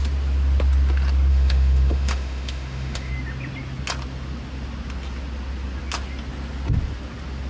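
A low steady hum, strongest in the first couple of seconds, with scattered sharp clicks and knocks.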